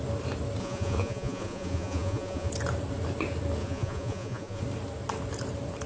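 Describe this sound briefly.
Close-up mouth sounds of chewing a thick paste of multani mitti (Fuller's earth clay).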